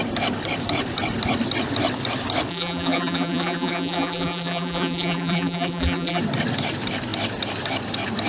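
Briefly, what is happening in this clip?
Home-built Newman-type motor spinning, with a steady rapid ticking and rubbing.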